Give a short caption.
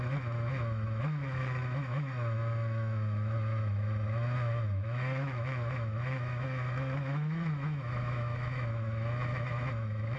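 Yamaha YZ85's two-stroke single-cylinder engine running under load while trail riding, its pitch rising and falling again and again as the throttle opens and closes.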